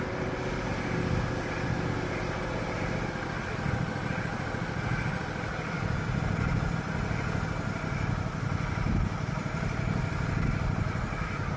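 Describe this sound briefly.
John Deere LX178 riding mower engine running steadily on a freshly installed carburetor while its idle speed screw is turned to slow it down.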